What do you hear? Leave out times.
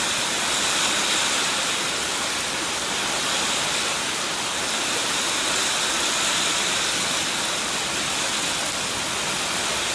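Heavy rain pouring down steadily onto pavement and vehicles.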